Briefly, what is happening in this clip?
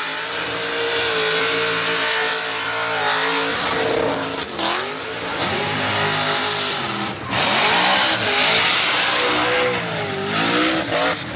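Loud car engine revving through a burnout, its pitch swinging up and down over and over, with the drive tyres spinning against the tarmac.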